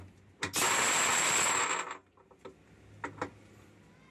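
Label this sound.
impact wrench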